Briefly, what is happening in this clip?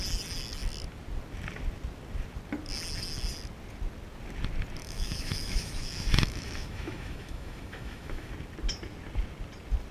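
Spinning reel cranked in short spurts.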